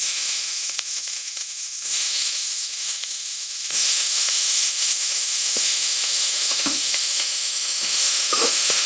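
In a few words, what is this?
frying food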